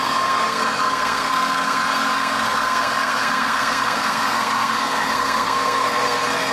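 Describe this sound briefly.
CNC band saw cutting through a rectangular steel tube, coolant flowing onto the blade.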